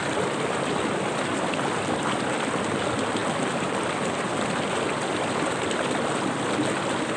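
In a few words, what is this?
river rapids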